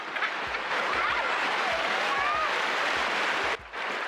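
Women's shrieks and calls over a steady rush of surf and splashing water, with a brief drop in level near the end.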